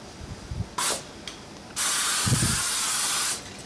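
PAM cooking spray aerosol can spraying onto a griddle: a short hiss about a second in, then a longer, louder hiss lasting about a second and a half.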